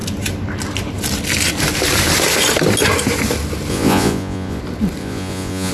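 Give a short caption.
Metal tricycle parts clinking and knocking against each other as they are handled in a cardboard box, with plastic wrap crinkling and cardboard rustling.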